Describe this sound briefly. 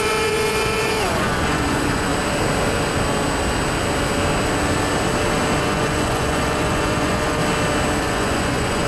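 Electric motor and propeller of an RC flying wing whining, heard through the onboard camera.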